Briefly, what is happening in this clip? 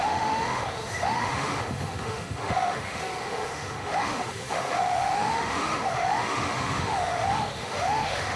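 Whine of RC drift cars' electric motors, rising and falling in pitch again and again as the throttle is worked through the slides, over a steady rushing noise.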